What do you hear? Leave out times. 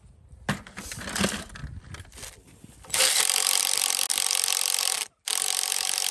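Cordless impact driver driving into a wooden fence post: a few knocks.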